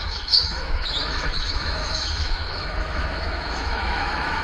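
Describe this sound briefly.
Onboard sound of a go-kart running on a wet indoor track: the kart's engine and tyres over a heavy low rumble of vibration on the camera.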